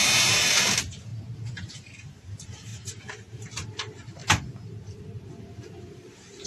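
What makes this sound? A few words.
whoosh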